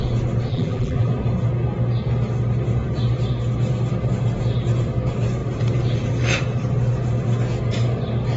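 Wooden pencil scratching on paper in short, soft, irregular strokes while drawing, a little louder about six and a half seconds in, over a steady low hum.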